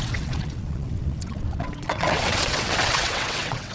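A hooked catfish splashing and thrashing at the water's surface beside a boat, a burst of splashing starting about two seconds in, over a steady low rumble of wind and choppy water.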